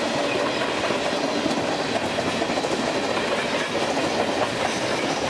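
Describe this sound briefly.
Freight train of tank cars rolling past close by, wheels clattering over the rail joints in a steady loud rush.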